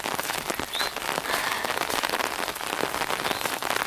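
Pouring rain falling steadily: a dense, even hiss of many small drop impacts close to the microphone.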